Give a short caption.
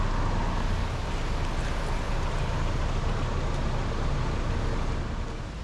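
Steady rush of muddy floodwater flowing over a rocky bed, with a low wind rumble on the microphone.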